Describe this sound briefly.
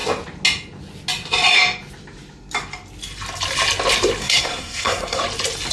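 Water poured from a plastic jug into an aluminium pressure cooker of rice and moong dal, with a metal spoon stirring, scraping and clinking against the pot. There are a couple of short scrapes early on.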